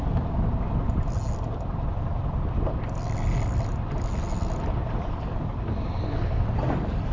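Steady low wind rumble on the microphone aboard a small fishing boat at sea, with a few brief higher hisses about one and three seconds in.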